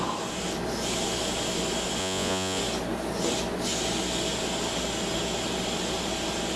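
A steady hiss over a low equipment hum, with brief drop-outs about half a second in and twice around two and a half to three and a half seconds in.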